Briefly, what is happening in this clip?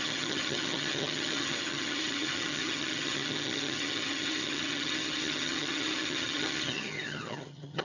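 Food processor motor running at steady speed with a constant whine.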